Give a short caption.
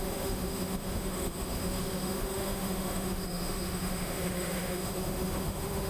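DJI Phantom quadcopter's motors and propellers, heard up close from on board: a loud, steady multi-tone buzz with a thin high whine, its pitch wavering slightly as the drone flies.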